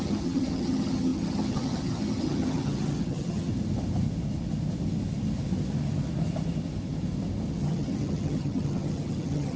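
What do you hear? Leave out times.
Narrow-gauge passenger train running steadily, heard from one of its open carriages: a continuous rumble and rattle of the carriage on the track, with occasional faint clicks from the wheels.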